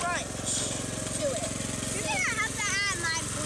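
A small engine running steadily with an even low pulse, with a child's voice heard briefly in the second half.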